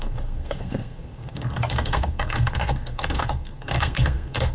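Typing on a computer keyboard: a few scattered key clicks, then a quicker run of keystrokes from about one and a half seconds in until near the end.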